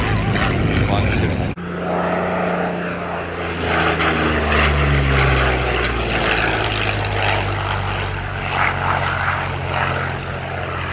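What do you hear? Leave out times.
Curtiss P-40 fighter's piston engine droning in a display pass.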